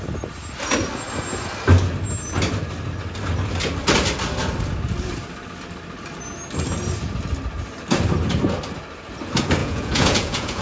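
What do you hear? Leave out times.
Automated side-loader garbage truck emptying a wheeled trash bin.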